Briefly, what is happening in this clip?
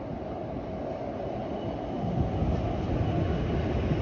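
SJ passenger train pulling into the station: a heavy rumble as the locomotive and coaches roll past.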